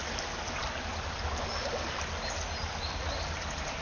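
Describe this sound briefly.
River water flowing with a steady, even sound.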